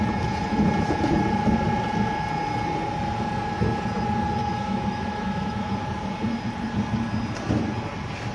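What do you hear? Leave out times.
Stainless-steel lime and calamansi juice extractor running steadily as it squeezes halved fruit: a constant mechanical hum with a held whine over a low churning rumble.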